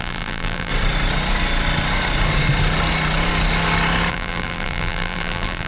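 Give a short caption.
Honda 450 ATV's single-cylinder four-stroke engine running under way, its pitch changing with the throttle.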